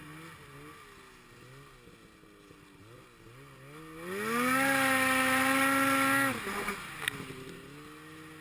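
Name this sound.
snowmobile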